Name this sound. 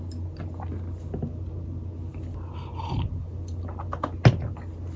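room tone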